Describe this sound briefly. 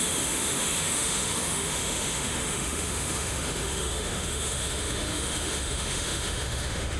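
Jet airliner engines whining and rushing.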